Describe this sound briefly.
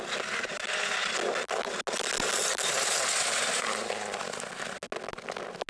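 Rally car at speed on a gravel special stage passing close by.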